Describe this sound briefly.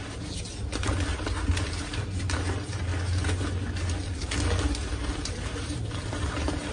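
Hands squeezing and crumbling reformed gym chalk into loose powder: a steady stream of soft crunches and crumbles.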